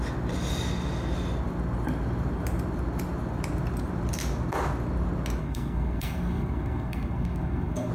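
A long hex key turning a small screw in an aluminium hydraulic valve block, with scattered light metallic clicks and ticks; the sharpest click comes about four and a half seconds in.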